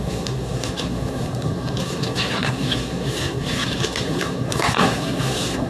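Pages of a paperback picture book being handled and turned: soft paper rustles and a few light clicks, with a louder rustle of the page flipping about four and a half seconds in. A faint steady hum sits underneath.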